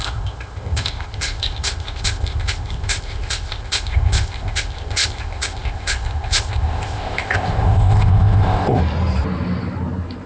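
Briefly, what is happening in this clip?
Small plastic art supplies handled at a plastic paint palette.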